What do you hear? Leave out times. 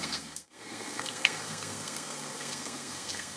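A litter of puppies eating from a steel and a plastic bowl: soft chewing and lapping, with scattered sharp clicks as the bowls knock and scrape.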